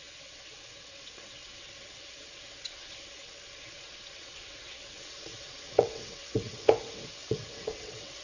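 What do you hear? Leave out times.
Vegetables frying in oil in a stainless pot.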